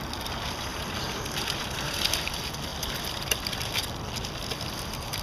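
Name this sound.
RC car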